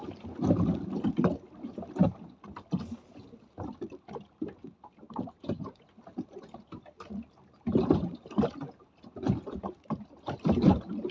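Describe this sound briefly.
Rough weather on a small boat anchored in a swell at sea: wind and rain buffeting in uneven surges, with water slapping and gurgling against the hull.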